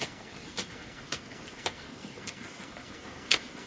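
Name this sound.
knocking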